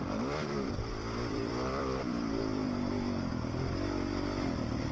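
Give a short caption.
Honda motocross bike's engine heard close up from the rider's helmet, revving up and dropping back again and again as it goes through the gears at race pace. Knocks and clatter from the bike over the bumps come through now and then.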